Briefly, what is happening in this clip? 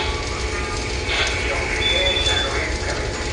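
Ship's bridge ambience: a steady low rumble of the vessel's engine and machinery under a constant electrical hum, with two short high beeps from bridge equipment and a few scattered knocks and clicks.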